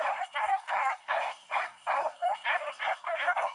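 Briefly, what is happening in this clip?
A pack of beagles baying in quick, overlapping calls while running a rabbit on scent.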